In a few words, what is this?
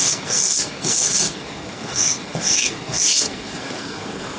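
pastel stick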